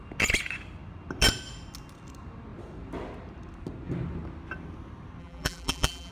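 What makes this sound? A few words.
box mod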